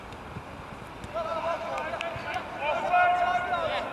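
Players on a soccer pitch shouting and calling to each other, several voices coming in about one and a half seconds in, over a steady outdoor background hiss.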